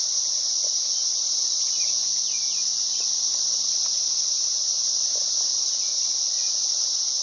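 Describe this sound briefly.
Dense, steady insect chorus, high-pitched and unbroken, without pauses or changes.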